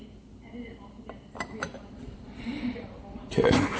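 Glassware and a metal black-and-tan layering spoon being handled on a table: mostly faint, with a few small clicks, then a louder knock near the end as the spoon comes off the pint glass.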